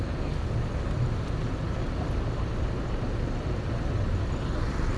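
Large coach bus engine running with a steady low rumble as the bus manoeuvres slowly, with one short sharp sound near the end.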